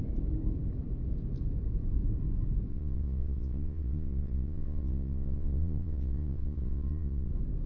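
Steady low rumble of a car driving, road and engine noise heard from inside the cabin, with faint scattered ticks.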